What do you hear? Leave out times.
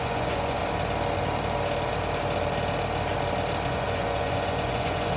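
Standard 8mm film projector running, a steady mechanical hum and whir from its motor and film transport that does not change.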